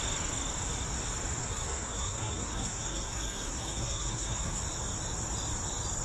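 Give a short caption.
Insects, by their sound crickets, trilling steadily in a high, continuous note, with a fainter, lower chirp pulsing on and off beneath it.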